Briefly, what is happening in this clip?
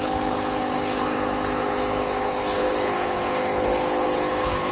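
A machine running steadily, an even hum of several held tones.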